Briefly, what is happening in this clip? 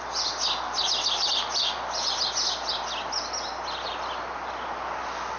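Songbirds chirping.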